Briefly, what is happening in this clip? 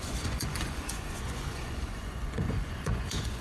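Hands working a wiring loom under a car's plastic dashboard: scattered small clicks, taps and brief rustles of wire and plastic trim.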